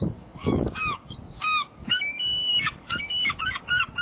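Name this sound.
gull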